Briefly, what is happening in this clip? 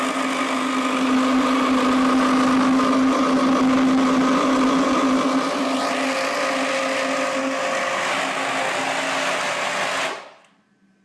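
Optimum 9400 high-speed blender motor running loud and steady, blending frozen bananas into a thick ice cream.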